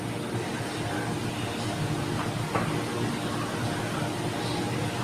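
Electric desk fan running with a steady whoosh, and a single sharp click a little under two and a half seconds in.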